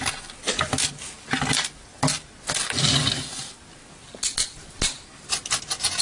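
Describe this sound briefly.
A flat metal blade scraping and prying at a rusted metal car body, with many sharp clicks and taps of metal on metal and a scratchy grating between them.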